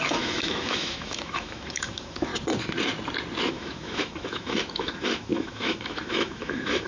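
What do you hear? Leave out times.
Close chewing and crunching of Lucky Charms dried marshmallows in milk, in irregular crunches, with a metal spoon scraping and clinking in a glass bowl now and then.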